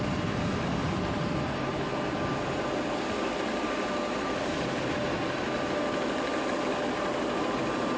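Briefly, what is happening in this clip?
British Rail AC electric locomotive moving slowly along the platform and drawing to a stand, giving a loud steady drone with two held whining tones.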